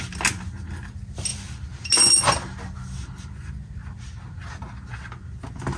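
Ratchet and hand work loosening the drain plug of a BorgWarner 4464 transfer case: a few light clicks, then one sharp metallic clatter that rings briefly about two seconds in, followed by faint scattered ticks. A low steady hum runs underneath.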